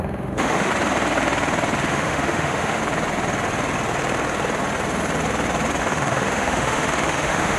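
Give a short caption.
Rotor and turbine noise from MV-22B Osprey tiltrotors and a CH-53E Super Stallion helicopter: a steady, loud roar over a low rotor throb.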